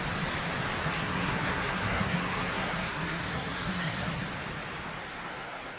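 A steady rushing, static-like noise effect with a low hum underneath. It slowly fades over the last couple of seconds.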